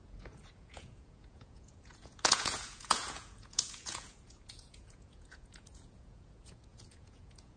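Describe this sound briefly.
Clear slime with star-shaped sequins being stretched, squeezed and pulled apart by hand.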